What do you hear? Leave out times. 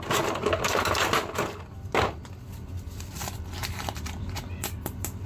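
Clear plastic blister packaging crackling and clicking as a hand pulls an action figure out of its tray.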